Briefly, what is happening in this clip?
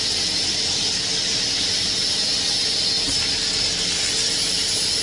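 Stick welding arc running the cap pass on a 2-inch pipe weld-test coupon.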